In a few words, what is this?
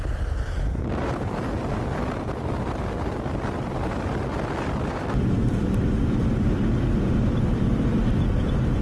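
vehicle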